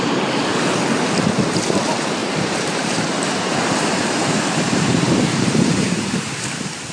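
Ocean surf breaking and foamy whitewater rushing up the shallows, a steady noisy wash with wind on the microphone. It eases off near the end.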